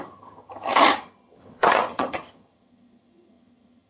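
Metal kitchen fork being handled on a tabletop: two short scraping rustles, then a sharp clink a little under two seconds in, followed by two lighter taps.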